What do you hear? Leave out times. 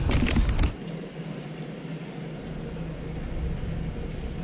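Wind rumbling on the microphone.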